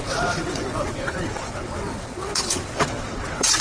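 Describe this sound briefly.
Longswords striking in a sparring exchange.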